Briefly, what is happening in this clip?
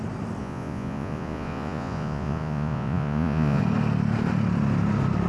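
Road traffic of cars and motorbikes passing on a street.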